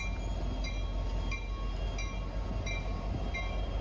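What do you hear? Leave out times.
Freight train led by a Union Pacific SD70M diesel locomotive.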